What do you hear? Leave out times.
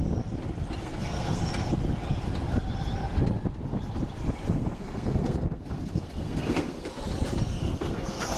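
Onboard sound of a go-kart driven at speed around an indoor track.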